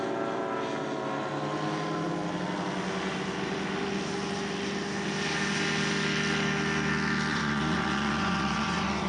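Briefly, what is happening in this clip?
RANS Coyote S4/S5 ultralight's Rotax two-stroke engine and propeller running through a takeoff from grass.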